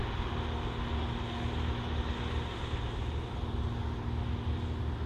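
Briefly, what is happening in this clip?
Large farm tractor engine running steadily under load, pulling a field cultivator; it slowly grows fainter as the tractor moves off.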